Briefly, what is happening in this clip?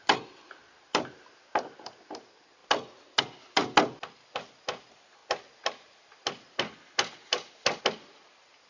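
Bamboo being struck with a hand tool: a couple of separate sharp wooden knocks.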